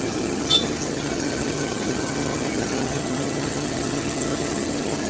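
Cotton candy machine running: its motor and spinning head make a steady mechanical whir while pink sugar floss is wound onto a stick. A short click comes about half a second in.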